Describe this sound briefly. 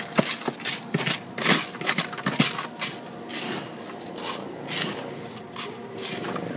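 Crushed ice scraping and crunching as a plastic cup is dug into a cooler box of ice to fill it, in a rapid, irregular run of sharp clicks and rattles.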